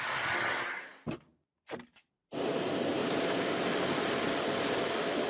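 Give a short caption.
Dyson cordless stick vacuum running, a rushing suction noise with a thin steady high whine on top. It comes in a string of short stretches that cut in and out abruptly, with brief silent gaps between them.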